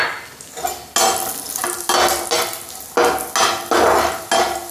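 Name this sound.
stirring spoon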